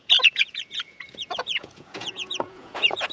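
Young chickens peeping: a rapid run of short, high, falling cheeps.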